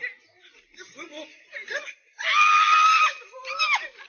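A woman screams: one loud, high, held scream of just under a second, a little past the middle, between shorter distressed cries and exclamations.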